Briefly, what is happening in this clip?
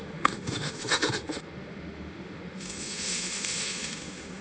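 A stone pestle grinding and knocking red chilies and garlic in a clay mortar (ulekan in a cobek).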